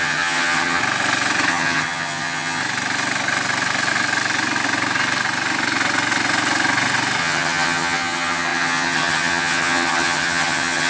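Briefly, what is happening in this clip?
Walk-behind flail mulcher powered by a Briggs & Stratton 875 Series InStart 190cc single-cylinder four-stroke engine, running steadily under load as it mulches tall grass.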